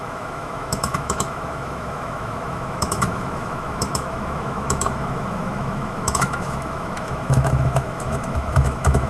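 Scattered computer mouse clicks and keyboard keystrokes, some in quick pairs, over a steady faint background hiss.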